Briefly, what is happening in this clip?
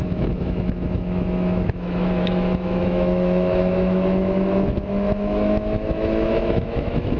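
Honda S2000 inline-four engine heard from inside the open-top cockpit at track pace.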